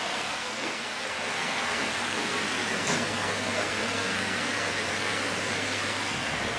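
Steady indoor background noise: an even hiss with a low hum that stops shortly before the end, one sharp click about two and a half seconds in and a short low thump near the end.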